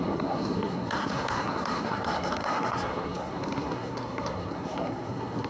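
Tennis ball bounced on a hard court before a serve: five sharp knocks about 0.4 s apart, starting about a second in.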